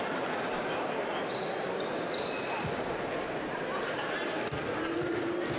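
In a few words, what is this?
basketball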